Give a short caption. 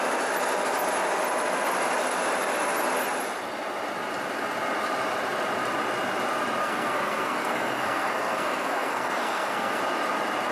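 Large-scale (1:22.5) model trains running on an exhibition layout, with a steady mechanical noise.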